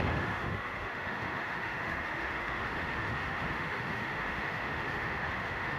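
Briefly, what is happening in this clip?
2000 Peterbilt 379 day cab truck tractor's diesel engine idling steadily.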